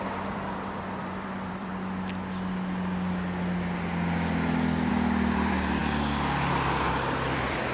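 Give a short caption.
Road traffic: a steady wash of passing cars that swells several times as vehicles go by.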